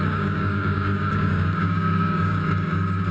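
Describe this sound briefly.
DJI Phantom quadcopter's motors and propellers running with a steady whine, heard from the GoPro on the drone itself.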